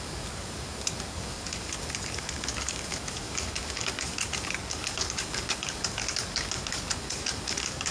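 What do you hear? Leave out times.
A hand screwdriver turning in the screws that close a cordless impact driver's plastic clamshell housing.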